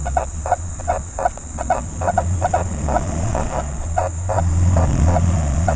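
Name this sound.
metal detector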